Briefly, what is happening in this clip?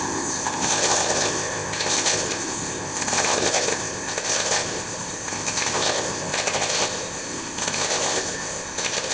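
MAG welding arc crackling steadily while running a vertical-up weld.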